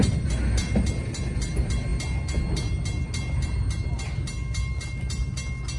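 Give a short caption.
Railroad grade-crossing bell ringing in rapid, even strikes over the low rumble of a freight train moving away, the rumble slowly fading.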